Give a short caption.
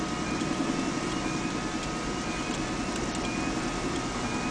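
Car cabin noise while the car is driven: a steady engine and road rumble heard from inside, with a faint steady high tone over it.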